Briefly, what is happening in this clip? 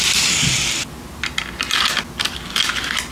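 Plastic N-scale model track, platform pieces and train cars being handled: a string of small sharp plastic clicks and clacks.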